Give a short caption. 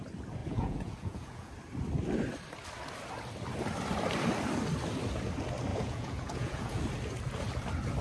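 Wind buffeting the microphone over small waves washing onto a sandy shore.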